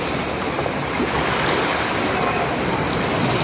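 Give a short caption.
Small waves washing onto a pebble beach, a steady wash of surf.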